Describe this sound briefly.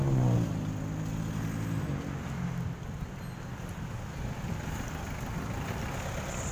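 Busy road traffic close by: car and motorcycle engines running.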